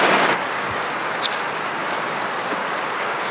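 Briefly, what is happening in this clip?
Outdoor ambience that switches back and forth between a steady, loud rushing noise and quieter stretches of insects chirping in grass.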